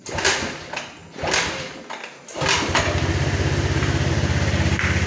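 Scooter's small single-cylinder engine being cold-started: two short cranking attempts, then it catches about two and a half seconds in and settles into a steady, evenly pulsing idle to warm up.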